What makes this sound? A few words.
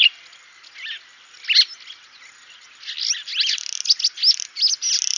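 swallow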